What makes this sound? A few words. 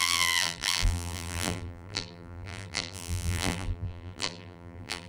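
cordless drill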